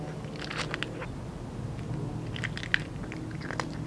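A cat eating wet food from a foil tray: faint chewing and smacking clicks in small clusters, with a louder cluster near the end.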